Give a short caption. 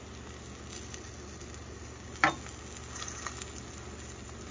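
Egg-dipped bread frying in a pan with a faint, steady sizzle, and a few sharp clicks of a metal spatula against the pan, mostly in the later part.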